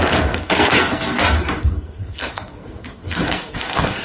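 Thin plastic packaging bag crinkling and rustling in irregular crackles as a fabric cushion cover is pulled out of it and opened up.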